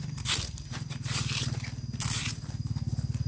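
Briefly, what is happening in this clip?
A knife cutting into and stripping the husks off a fresh bamboo shoot.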